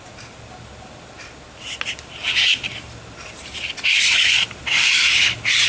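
A click, then several short bursts of rubbing and scraping as a Kydex knife sheath with a webbing belt loop is handled and turned over in the hands. The first two seconds are quiet and the scrapes grow louder in the second half.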